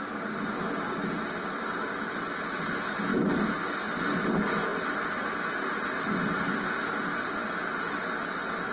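Strong wind gust, put at 70 miles an hour, howling with a steady siren-like whistle over a rushing hiss, with a few louder low buffets on the microphone about halfway through.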